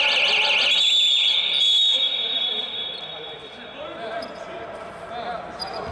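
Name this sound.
whistle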